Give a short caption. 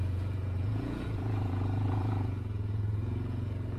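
Honda 400EX ATV's single-cylinder four-stroke engine running as it is ridden over a dirt trail.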